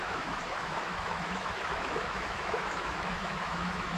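Water of a small stream flowing steadily.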